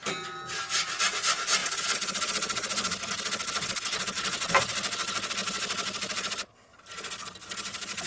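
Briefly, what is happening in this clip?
A raw potato being grated on a flat stainless-steel hand grater: fast, steady rasping strokes, broken by a few short pauses.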